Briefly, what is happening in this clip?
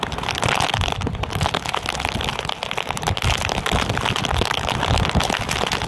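Heavy storm surf from a cyclone-whipped sea breaking on the shore: a continuous noisy roar of crashing waves, with gusty wind rumbling and crackling on the microphone.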